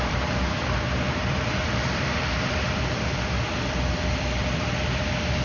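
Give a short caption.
Steady jet engine noise from a twin-engine regional jet taxiing close by, a continuous whine over a low rumble.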